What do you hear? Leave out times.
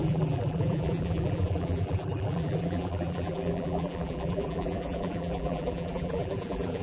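Commercial bakery dough mixer running steadily as it kneads a large bowl of bread dough, with a continuous low motor hum.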